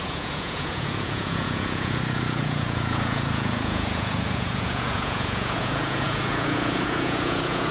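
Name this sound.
engine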